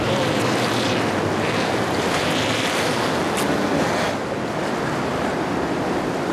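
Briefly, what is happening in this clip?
Surf and waves at a rough ocean inlet.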